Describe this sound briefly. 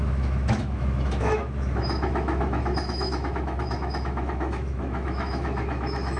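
Kobelco SK200-8 hydraulic excavator, with its four-cylinder turbo diesel engine running, travelling on its steel tracks, with repeated clanks and knocks from the track links and undercarriage.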